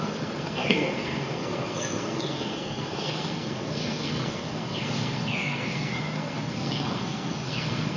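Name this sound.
animal calls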